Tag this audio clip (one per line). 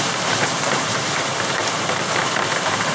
ambiance
ambient
calm
field-recording
gentle
night
NYC
quiet
Rain
relaxing
weather